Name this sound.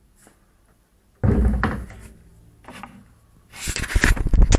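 camera handling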